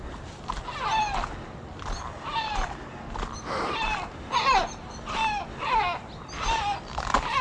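Gulls giving repeated harsh alarm calls, each cry falling in pitch, about one or two a second and overlapping as if from several birds. The calls are upset at a person walking close by.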